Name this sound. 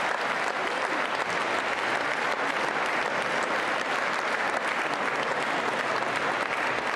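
applause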